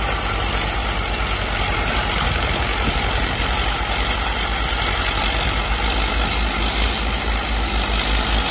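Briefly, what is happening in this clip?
Vintage crawler tractors, Fiat 60C, running steadily under load while ploughing, with a low, fast engine throb.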